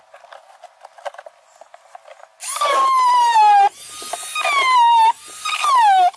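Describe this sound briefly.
Harbor Freight oscillating multi-tool with a wood-cutting blade cutting into a fibreglass-covered plywood boat floor.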